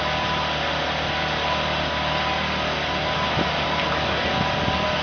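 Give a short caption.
A sailboat's engine runs steadily while motoring: a constant low hum with a few steady higher tones over an even rushing noise.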